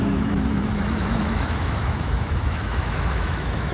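An a cappella choir's final held note fading out in the first second and a half, followed by a steady low rumble and hiss of background noise.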